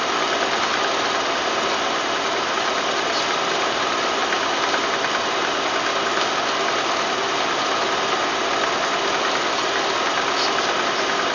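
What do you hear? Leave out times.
Steady mechanical running noise, an even hum with hiss that does not change.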